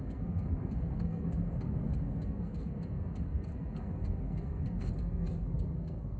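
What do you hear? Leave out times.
Car cabin road noise while driving on wet pavement.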